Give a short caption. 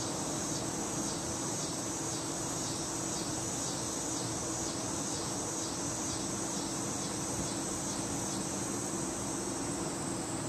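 Insects chirping: a steady high-pitched trill.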